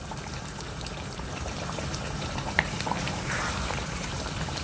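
Mutton and taro curry simmering in a pot, its thin gravy bubbling steadily. A few small clicks and scrapes of a wooden spoon stirring it come past the middle.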